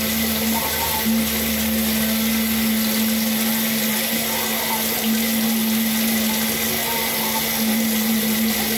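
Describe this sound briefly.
Water running steadily from a tap into a sink.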